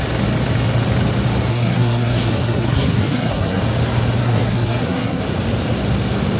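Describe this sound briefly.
Cargo ship's engine running steadily, a low even hum with a faint background haze.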